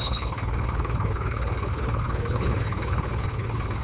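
Tractor diesel engine running steadily, a low rumble with a fast, even beat.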